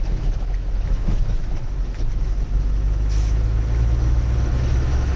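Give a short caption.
Truck engine running steadily while under way.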